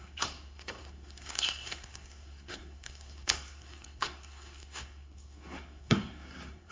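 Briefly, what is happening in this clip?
Hands squeezing, pressing and stretching clear slime packed with floam beads and sprinkles, giving irregular sharp clicks and crackles.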